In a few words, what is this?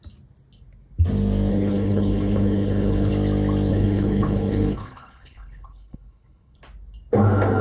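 coffee machine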